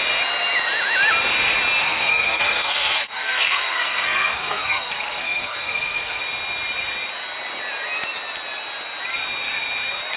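Arc welding: a steady crackling hiss as steel tubing is welded onto a propane tank, with a brief break about three and a half seconds in.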